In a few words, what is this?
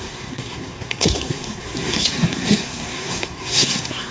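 boot handling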